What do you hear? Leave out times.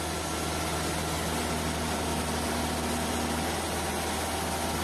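TimberKing 2000 bandsaw sawmill running steadily with a low engine hum as its saw head travels along an eastern red cedar log, cutting a slab.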